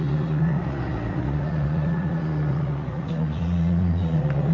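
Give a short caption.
Ford F550's 6.8-litre V10 gas engine running steadily with an even hum.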